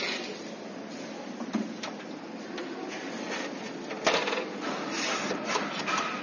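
Glass pane of an Ilve Majestic oven door being lifted and shifted in its metal door frame: scattered clinks, scrapes and rubbing, with a sharp knock about three and a half seconds in.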